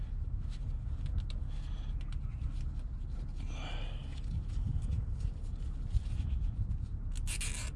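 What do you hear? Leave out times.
Scattered clicks, taps and scrapes of hand work on metal parts, over a steady low rumble.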